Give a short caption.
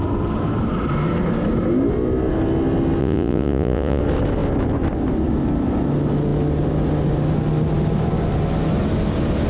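Bass boat's outboard motor running at speed, with wind rushing over the microphone.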